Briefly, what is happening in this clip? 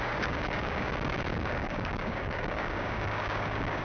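Loud, steady engine drone mixed with heavy wind rush on the microphone, heard on board a vehicle cruising at road speed.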